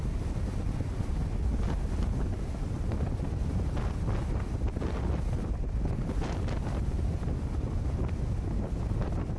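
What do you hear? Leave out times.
Strong wind buffeting the microphone without letup, over the rush of sea water breaking along a tanker's hull.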